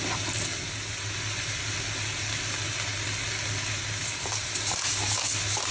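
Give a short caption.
Diced raw chicken breast sizzling in a non-stick frying pan on a gas stove.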